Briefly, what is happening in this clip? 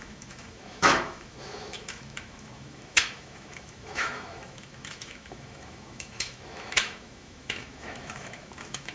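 3D-printed plastic gear and connector pieces clicking and knocking against each other as they are handled and pressed into place: irregular sharp clicks.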